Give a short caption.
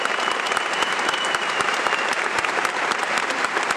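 Large audience applauding steadily in an auditorium, with a few sustained high tones over the clapping.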